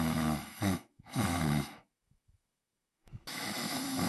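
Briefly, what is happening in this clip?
A man snoring.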